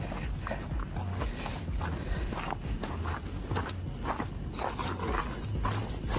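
Footsteps of several people walking on a loose, stony dirt trail: irregular steps, a few a second, with stones scuffing underfoot.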